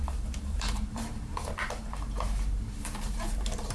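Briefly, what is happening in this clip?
Irregular clicks and knocks of a lamp's housing being handled while someone fiddles at its battery compartment cover, trying to slide it open.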